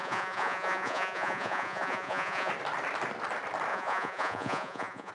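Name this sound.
applause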